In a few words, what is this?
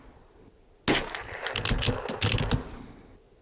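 rifle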